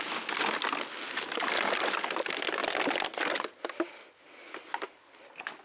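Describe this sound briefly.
Plastic rubbish bags rustling and crinkling as they are handled and pressed into a wheelbarrow.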